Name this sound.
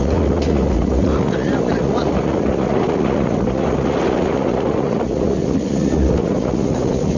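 wind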